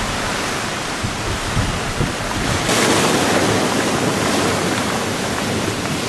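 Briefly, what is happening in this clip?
Storm waves whipped up by a lodos gale crashing against a seawall and surging onto the shore.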